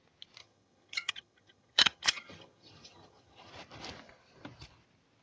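A few sharp metallic clicks, two of them close together about two seconds in with a brief ring, then faint rustling as small metal leatherworking tools and fittings are handled.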